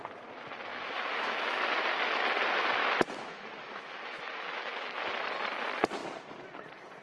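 Aerial fireworks shells bursting: two sharp booms about three seconds apart, the first after a dense hiss that builds for about two seconds.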